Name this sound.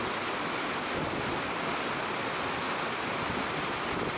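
weir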